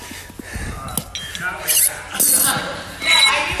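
Spring clip and small iron change plate clinking against a barbell's steel sleeve as they come off and land on the rubber floor: a few separate metallic clinks and knocks, with a short ringing ping near the end.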